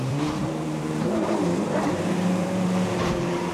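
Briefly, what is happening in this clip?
1994 Yamaha WaveRaider jet ski's two-stroke engine running on the water.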